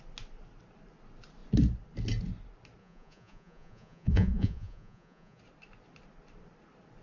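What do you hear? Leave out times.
Small screws in a Penn Spinfisher 750SSM spinning reel being driven with a precision screwdriver: light metallic ticks and scrapes, broken by a few louder knocks as the reel and screwdrivers are handled.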